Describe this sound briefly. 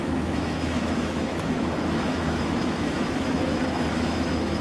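Ferry's diesel engine running steadily with a deep rumble and churning noise.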